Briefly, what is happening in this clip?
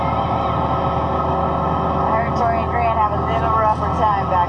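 Indistinct talking over a steady low engine drone.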